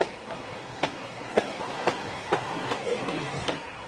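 A series of sharp taps or knocks, about two a second, some stronger than others.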